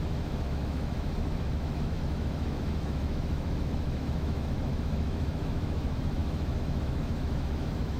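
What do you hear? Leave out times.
Steady low rumble of road and engine noise heard inside a moving vehicle.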